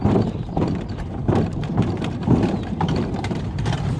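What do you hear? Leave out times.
Sportyak 245 plastic boat being wheeled up a ridged concrete boat ramp.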